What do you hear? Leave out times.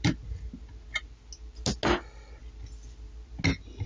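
Scattered sharp clicks and taps of a metal tool and a pry tool working against a smartphone's frame and aluminium midframe, about ten in all.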